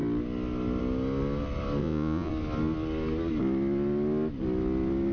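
Yamaha YZ450FX single-cylinder four-stroke engine running under way, heard from the rider's seat, its note dropping and climbing again a few times, about one and a half, two and a half and four seconds in.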